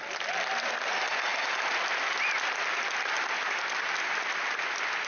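Large audience applauding, a dense steady clapping that swells in right away and holds.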